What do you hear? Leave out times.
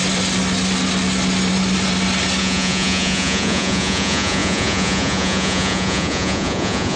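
Drum wood chipper running: a loud, steady mechanical drone with a low hum underneath.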